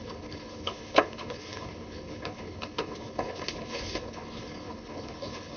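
A screwdriver backs screws out of the plastic body of a Polaris 380 pool cleaner, giving scattered small clicks and taps of metal on plastic over a faint steady hum.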